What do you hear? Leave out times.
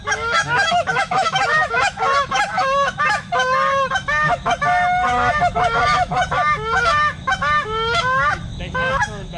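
A flock of Canada geese honking continuously, many calls overlapping into a dense chorus.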